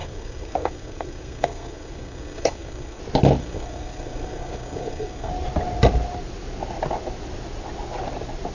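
Hands handling wired ribbon and craft tools on a cutting mat: scattered light taps and rustles, with two sharper knocks about three and a half and six seconds in. A faint thin steady tone runs for about two seconds between the knocks.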